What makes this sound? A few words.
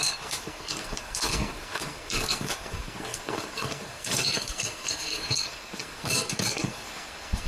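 tools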